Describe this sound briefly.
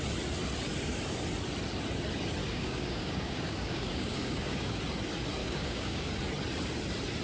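Waterfall plunging through a rocky gorge: a loud, steady rush of white water.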